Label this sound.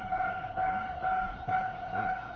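crossing bell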